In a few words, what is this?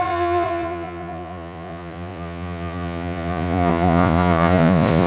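freight train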